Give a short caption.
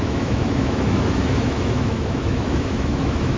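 River motor ship under way: the steady low drone of its engine, with water rushing along the hull and wind on the microphone.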